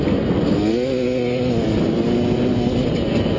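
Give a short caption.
2001 KTM 380 MXC single-cylinder two-stroke dirt bike engine running hard, heard from on board. Its pitch climbs and drops again and again as the rider accelerates and shifts.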